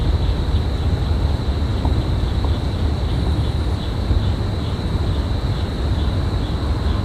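Night insects chirping in a steady, evenly pulsing high chorus over a faint, constant low rumble.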